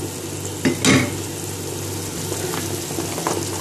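Pot of spiced broth bubbling steadily at a boil, with one sharp clack about a second in.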